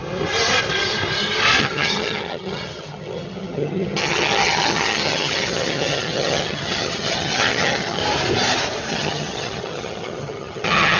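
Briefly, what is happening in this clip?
Large 4x4 SUV engines revving hard under load as the vehicles climb sand dunes, in several short clips that change abruptly a few times.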